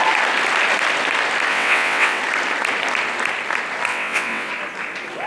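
Audience applauding, the applause fading away, with one clapper close by striking sharp, steady claps about three times a second that stop about four seconds in. A short voice call rises and falls near the end.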